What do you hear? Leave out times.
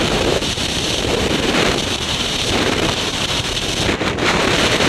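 Freefall wind rushing over the microphone of a skydiver's camera.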